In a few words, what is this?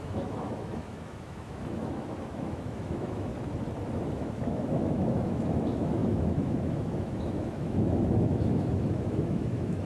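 rumble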